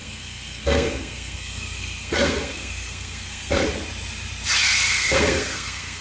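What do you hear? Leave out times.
Climax geared steam locomotive moving slowly.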